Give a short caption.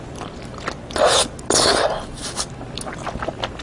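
Close-miked eating of tteokbokki, chewy rice cakes in thick spicy sauce: sticky, wet chewing and mouth clicks throughout, with a few longer wet slurps as sauce-coated pieces are drawn into the mouth.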